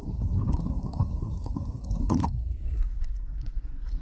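Water sloshing and crackling around a camera held half-submerged at the waterline, with scattered sharp clicks. A little over two seconds in there is a louder splash-like knock, and after it the sound turns duller and muffled as the camera goes under.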